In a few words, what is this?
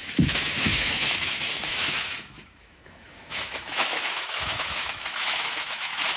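aluminium foil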